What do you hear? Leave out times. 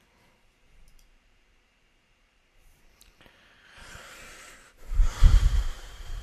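A few faint mouse clicks.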